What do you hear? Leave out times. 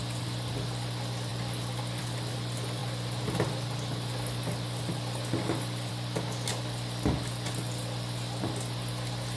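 Scattered small clicks and taps of a metal T-handle Torx driver working at a loosened screw in the plastic housing of a Neato BotVac Connected robot vacuum, trying to lift the screw out, over a steady low hum.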